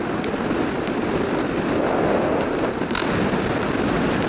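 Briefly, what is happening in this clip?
Wind buffeting the microphone of a camera moving at speed along a road: a loud, steady rushing that swells and eases, with a few faint ticks.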